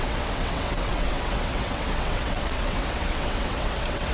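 Clicking at a computer desk: three pairs of quick, sharp clicks, each pair about a second and a half after the last, over a faint steady hiss.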